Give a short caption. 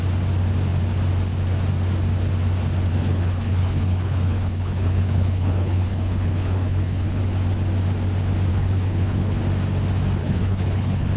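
Passenger boat's engine running with a steady low drone, over the rush of its churning wake and wind on the microphone.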